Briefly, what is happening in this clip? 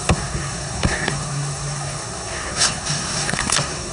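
Irregular sharp knocks and clicks of walking down a rocky dirt trail, about six in all and unevenly spaced.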